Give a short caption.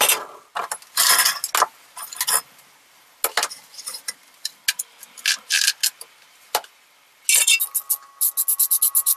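Metal parts and hand tools clinking, tapping and scraping while a Makita 7100-B electric chisel chainsaw is taken apart: a string of separate clicks and knocks with short pauses.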